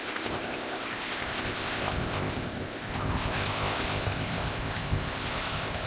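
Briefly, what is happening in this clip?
Wind gusting across the microphone over the wash of choppy water.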